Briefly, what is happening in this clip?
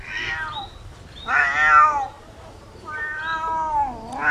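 A cat meowing over and over.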